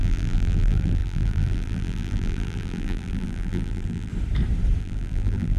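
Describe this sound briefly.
Wind buffeting the microphone, a heavy, irregular low rumble over faint outdoor background noise.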